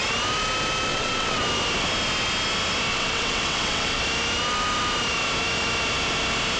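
Blade 120 SR electric RC helicopter's motor and rotor whining, heard from a keychain camera mounted on the helicopter. The pitch rises as it spools up at the start, then holds steady in flight, wavering a little.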